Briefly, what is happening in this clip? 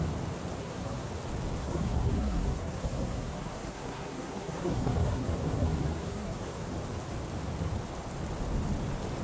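Thunderstorm.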